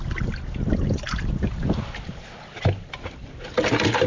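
Wind rumbling on the microphone, with scattered knocks and rustles of handling on the boat deck and a louder cluster of knocks about four seconds in.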